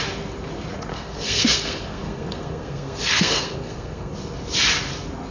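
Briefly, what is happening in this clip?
Broom swept in slow strokes across wet pavement.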